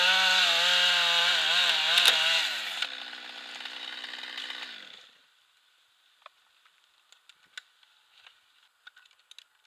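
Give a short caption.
Stihl chainsaw running and cutting into a beech limb, its engine pitch dipping and rising as it bites, in three long spells with brief drops between.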